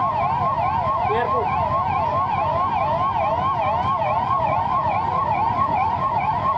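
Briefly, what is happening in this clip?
Several police vehicle sirens wailing in a fast warble, overlapping one another without a break, over traffic noise and the murmur of onlookers' voices.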